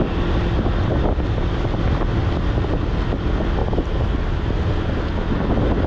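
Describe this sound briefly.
Wind buffeting the microphone of a moving motorbike, a steady rushing noise with a low, even engine hum underneath.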